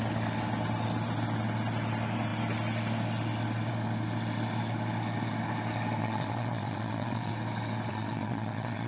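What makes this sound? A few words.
combine harvester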